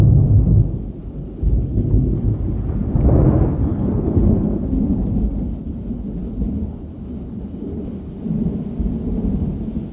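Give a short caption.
Thunder.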